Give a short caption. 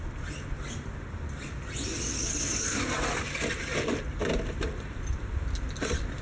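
Blackout XTE Pro electric RC monster truck driving in bursts across grass.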